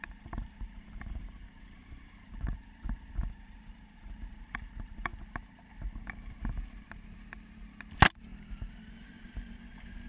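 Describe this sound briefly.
Motorcycle engine running at low speed on a rough gravel track, heard from a camera mounted on the bike, with frequent irregular low thumps as the bike is jolted over stones.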